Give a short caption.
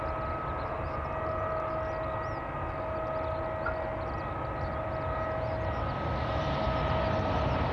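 Airbus A320-200 jet engines running at taxi power: a steady rushing noise with a high, steady two-tone whine.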